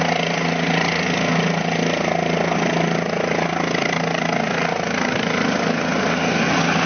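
Helicopter running at takeoff power, its main rotor and engine making a loud, steady hum with a constant low tone, as it lifts off the pad near the end.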